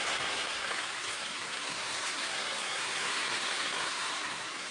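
Steady rain falling on the water: an even hiss, with a few sharper ticks of drops landing close by.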